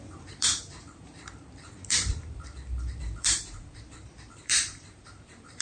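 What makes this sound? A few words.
lamp switch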